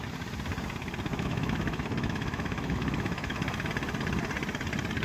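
Engines of small wooden fishing boats running offshore, a steady rapid putter, over surf washing onto the beach.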